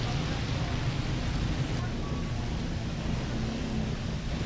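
Busy street noise: a steady rumble of passing traffic under a constant hiss.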